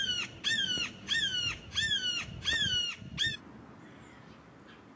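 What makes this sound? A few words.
hawk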